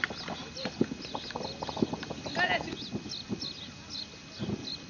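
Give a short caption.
Open-air cricket match sound as a ball is bowled: scattered light knocks and taps.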